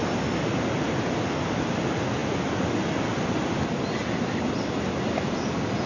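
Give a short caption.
Steady rush of a mountain river running over rocks.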